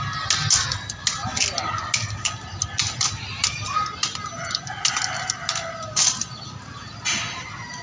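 A rooster crowing in the background, with about a dozen sharp, irregular clicks from close handling of the papaya graft over the first six seconds or so.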